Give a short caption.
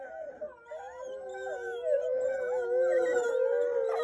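A pack of wolves chorus howling. One close, loud howl opens.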